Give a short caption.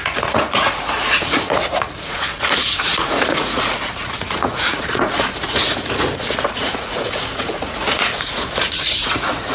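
Crinkling and rustling of a stiff plastic backdrop sheet and the silver reflective lining of a photo tent being handled, with scattered light taps and clicks.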